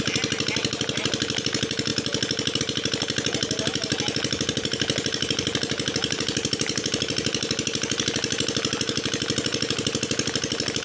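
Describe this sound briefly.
A small engine running steadily with a rapid, even chugging pulse and a steady hum.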